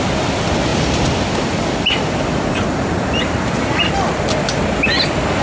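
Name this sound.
animal calls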